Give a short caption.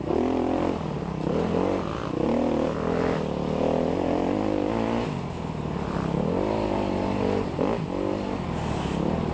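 Enduro dirt bike engine revving up and down over and over as the rider works the throttle through the gears.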